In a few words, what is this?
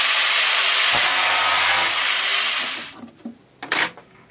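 power tool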